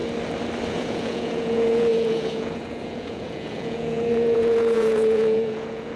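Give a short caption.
Snowmobile engine running hard through deep powder, swelling in pitch and loudness several times with the throttle.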